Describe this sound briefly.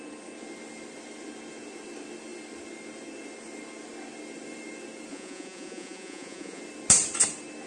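Stick-welding rod being struck against steel.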